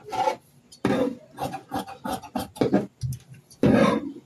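Tailor's shears snipping through cloth on a cutting table, with the cloth shifting and rustling: a series of short, irregular snips, the loudest about four seconds in.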